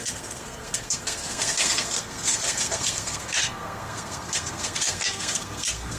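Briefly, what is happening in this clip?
Lit charcoal briquettes clinking and clattering as they are tipped out of a metal chimney starter onto concrete.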